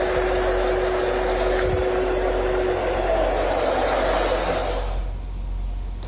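Steady rushing drone with a low hum, heard from inside a semi-truck's cab at a truck stop with the engines idling. The rushing thins out briefly about five seconds in.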